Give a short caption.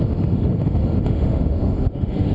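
Loud, dense rumble of wind and road noise at speed.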